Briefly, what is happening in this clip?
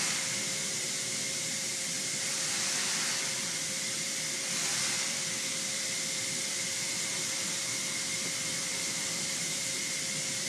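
Steady hiss with a constant hum and a higher whine underneath.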